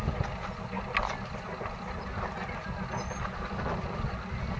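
Sailboat's inboard engine idling steadily in slight forward gear, a low rumble. A single sharp knock sounds about a second in.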